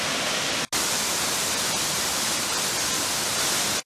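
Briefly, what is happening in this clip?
Krka waterfalls' cascades rushing.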